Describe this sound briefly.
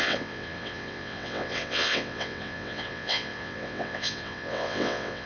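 A person slurping boiled instant noodle strands into the mouth in several short, separate slurps.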